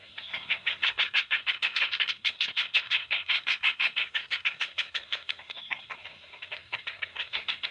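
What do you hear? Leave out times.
Great blue heron chicks giving their food-begging calls at a feeding.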